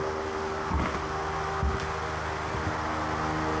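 A steady machine hum made of several held low tones, with two dull thumps about one and two seconds in and a sharp click just after the second.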